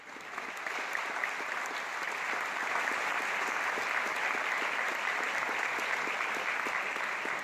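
Audience applauding, a dense crackle of many hands clapping that dies away near the end.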